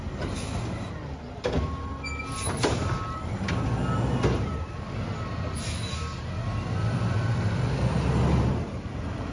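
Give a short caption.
Front-loader garbage truck with an automated cart arm.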